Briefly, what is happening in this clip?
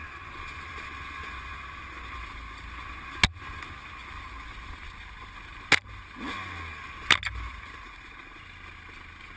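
ATV engine running steadily while riding a rough dirt trail.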